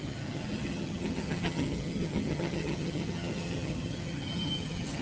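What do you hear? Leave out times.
Double-stack intermodal freight train's well cars rolling past: a steady rumble of steel wheels on rail with light clicking.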